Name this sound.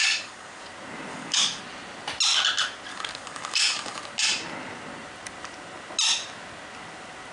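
parrot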